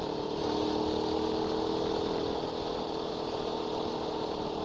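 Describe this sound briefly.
Fantic trail motorcycle engine running under way. Its note climbs steadily as the bike accelerates.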